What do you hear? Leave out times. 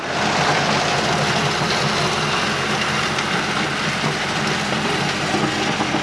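John Deere diesel utility tractor running steadily as it drags its box scrape blade along a gravel driveway, with gravel scraping and crunching under the blade and tyres.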